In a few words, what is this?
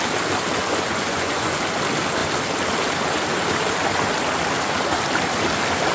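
stream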